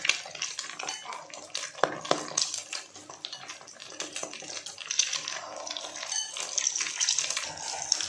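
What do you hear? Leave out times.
Hot oil sizzling and crackling steadily around egg-coated potato fritters (perkedel) deep-frying in a wok.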